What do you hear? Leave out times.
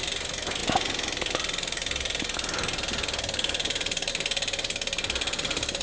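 Trek 7.2 FX bicycle drivetrain turned by hand: the chain runs over the 8-speed rear cassette with fast ticking from the rear freehub.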